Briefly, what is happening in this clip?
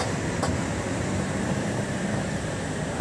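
A steady low engine drone runs throughout, with a few light clicks.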